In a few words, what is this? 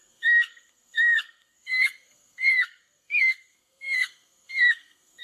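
monkey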